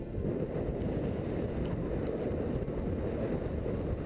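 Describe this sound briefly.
Wind buffeting the microphone of a helmet-mounted GoPro, a steady low rumble with no let-up.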